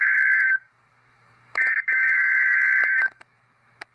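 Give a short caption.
Emergency Alert System alert: three short bursts of warbling SAME header data tones.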